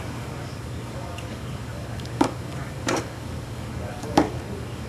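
Small clicks and taps of watercolour paint tubes being picked up and set down on paper over a table, four spread out over a few seconds, with a low steady hum underneath.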